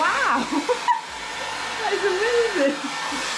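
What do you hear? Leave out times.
TRESemmé Keratin hot air styler, a round-brush hair dryer, running with a steady rush of blown air.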